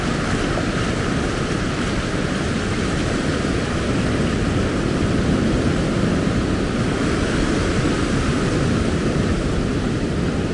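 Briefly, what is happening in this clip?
Ocean surf breaking and washing up a sandy shore, swelling and easing, with wind buffeting the microphone.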